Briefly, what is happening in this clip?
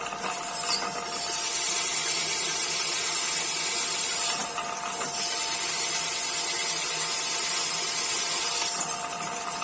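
PM-200 turret milling machine drilling a hole in a steel plate: the 3 HP spindle motor runs with a steady whine, over the hiss of the twist drill cutting the steel.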